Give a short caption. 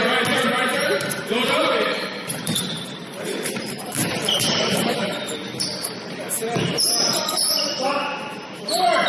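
Pickup basketball game on a hardwood gym floor: the ball bouncing, sneakers squeaking and players calling out, all echoing in the large hall.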